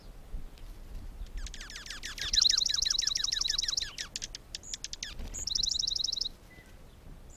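Small songbirds singing: a run of quick downward-sweeping notes overlapped by a rapid, high, buzzy trill about one and a half seconds in, a few loose notes, then a second short trill near the middle.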